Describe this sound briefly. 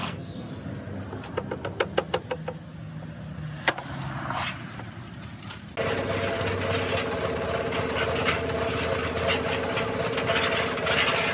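Metal tile moulds and a hand scoop knocking and scraping as wet concrete mix is scooped into the moulds, with scattered knocks and quick runs of clicks.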